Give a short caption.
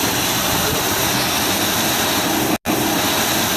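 Sri Hari 'Lemon Juice' tin fountain firework burning with a steady hiss of spraying sparks.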